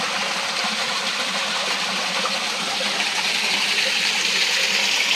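A small stream of water runs and splashes steadily over rocks into a shallow pool.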